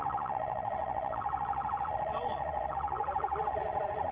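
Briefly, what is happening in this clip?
Police car siren switching tones.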